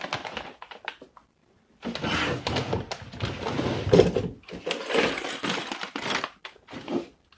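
Clear plastic parts bags crinkling and a cardboard box being handled as hands rummage for parts, in irregular crackly bursts with short pauses about one and a half seconds in and again near the end.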